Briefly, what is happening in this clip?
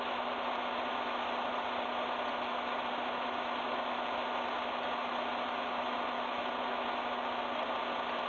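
Steady, unchanging machine drone with a rushing hiss and a fixed hum at a diesel fuel island, typical of a truck idling and a fuel pump running while the tank fills.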